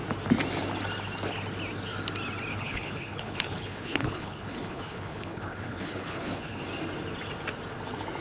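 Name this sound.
motor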